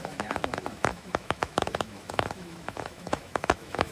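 Rain falling, its drops hitting a surface close by as irregular sharp taps.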